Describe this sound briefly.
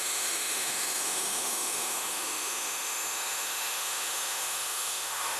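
Nitrogen hissing loudly and steadily out of a transfer hose from a liquid nitrogen storage tank into a dewar.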